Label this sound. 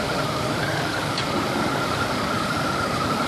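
motorcycle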